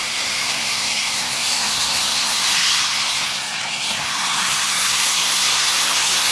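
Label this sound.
angle grinder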